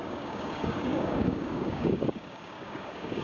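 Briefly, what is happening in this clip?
School bus diesel engines running as buses pull out of the yard.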